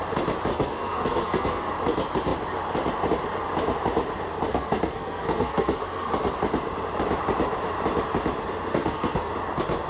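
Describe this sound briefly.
Electric-hauled express train passing close at speed.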